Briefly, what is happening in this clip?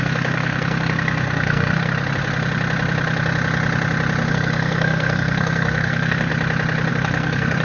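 John Deere 770 compact tractor's three-cylinder diesel engine running steadily with the transmission in high range.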